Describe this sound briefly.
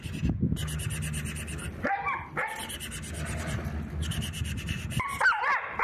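German Shepherd barking repeatedly in quick runs.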